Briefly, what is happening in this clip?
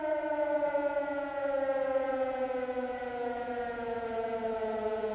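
Air-raid siren wailing, its pitch sliding slowly and steadily down.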